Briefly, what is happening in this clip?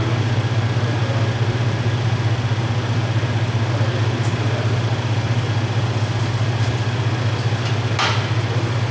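A steady low mechanical hum, with light clicks of kitchen utensils over it.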